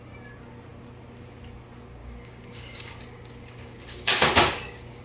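Steady low electrical hum, with a few faint clicks and a loud hissing burst about half a second long near the end.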